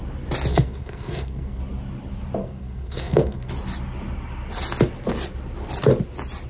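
Comic books being handled and leafed through: a handful of short slaps and rustles as books are picked up, flipped and set down, the loudest about three seconds and six seconds in.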